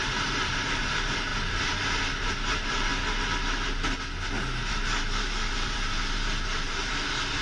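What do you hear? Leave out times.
BMW 2002 ti's four-cylinder engine running under way, heard from inside the cabin, its note dipping and picking up again a few times as the throttle lifts and reopens.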